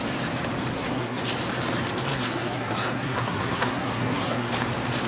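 Banana leaves rustling and crinkling as they are folded and pressed together by hand on a tabletop. There is a faint steady hum underneath.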